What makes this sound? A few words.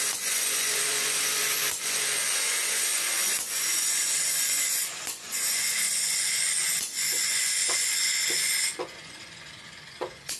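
forging hammer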